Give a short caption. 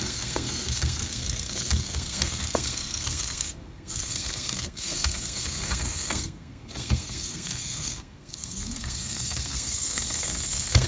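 Miniature tracked robot driving on plastic link tracks: its small geared micro servo drive motors whir and the tracks rattle.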